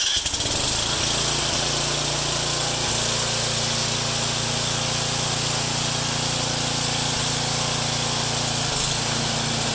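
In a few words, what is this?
snow blower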